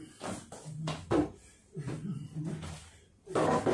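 Knocks and scrapes of wooden chairs being handled and shifted on a hard floor, with a loud scrape about three and a half seconds in.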